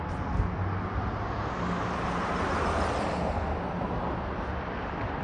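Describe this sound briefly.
Downtown street traffic.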